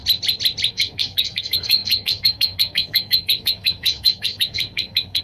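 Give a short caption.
Prenjak lumut songbird calling.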